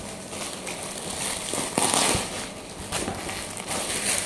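Clear plastic wrapper crinkling and rustling as it is pulled off a folder by hand, loudest about two seconds in.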